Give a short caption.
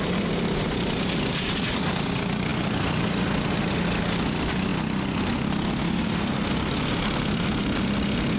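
Tillotson 212 single-cylinder four-stroke kart engine running hard at race pace, heard onboard, with the pitch rising and falling as the kart speeds up and slows for corners. Other kart engines run close by in the pack.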